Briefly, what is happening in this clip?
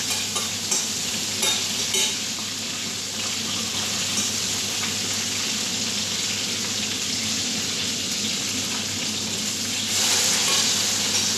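Breaded chicken pieces deep-frying in oil in a wide stainless steel pan: a steady sizzle, with bursts of sharp clicks while tongs turn the pieces.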